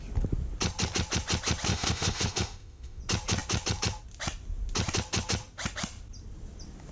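Airsoft rifle firing three bursts of full-auto: rapid sharp cracks at about nine or ten a second. The first burst is the longest, and two shorter ones follow.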